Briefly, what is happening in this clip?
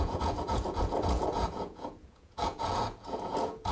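Japanese-style pull saw making rip cuts down the sides of a dovetail in a board held upright in a vice. It gives runs of steady rasping strokes through the wood.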